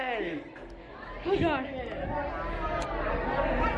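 Several people's voices chattering and exclaiming, with no clear words; one voice slides down in pitch near the start.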